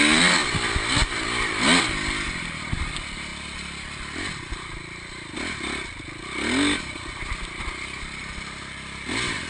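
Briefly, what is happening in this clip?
Motocross bike engine revving up and down as it is ridden, its pitch climbing and dropping again and again, with short lulls when the throttle comes off. Frequent clattering knocks run through it.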